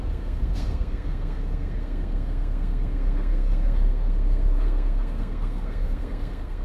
Taipei, Taiwan - Walking in the station platform
Walking in the station platform
中正區 (Zhongzheng), 台北市 (Taipei City), 中華民國